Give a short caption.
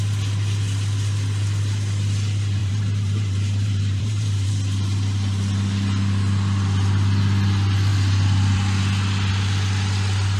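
John Deere 4250 tractor's six-cylinder turbo diesel running at a steady working speed while it pulls a chain harrow across grass. It gives a constant low hum that grows gradually louder as the tractor comes closer.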